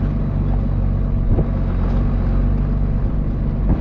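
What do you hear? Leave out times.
Pickup truck driving along a rough dirt track, heard from outside at the side mirror: a steady engine drone with road noise and a few light knocks.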